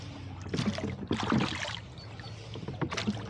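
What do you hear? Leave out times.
Rowboat under oars.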